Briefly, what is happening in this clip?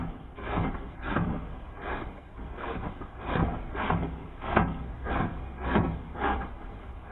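Hand work on the exhaust pipe joint under a Datsun 240Z while removing the muffler.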